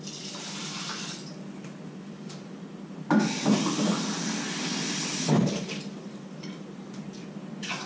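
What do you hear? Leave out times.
Kitchen tap running into a stainless-steel sink in three short spurts.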